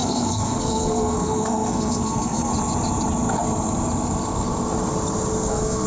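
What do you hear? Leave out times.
Hitachi EX200LC excavator's diesel engine running steadily.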